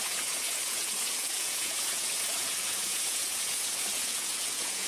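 Small waterfall pouring steadily off a rock ledge onto a bather and into a shallow rocky pool: a loud, steady, hissing rush of falling water.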